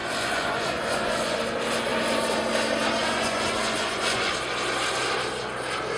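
Radio-controlled scale model helicopter flying overhead, its engine and rotor running steadily.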